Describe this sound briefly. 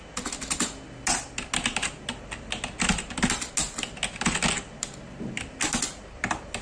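Trust GXT 830-RW Avonn gaming keyboard being typed on.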